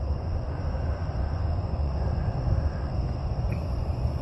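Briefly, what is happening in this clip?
Outdoor night ambience: insects trilling steadily in high, unbroken tones over a low rumble.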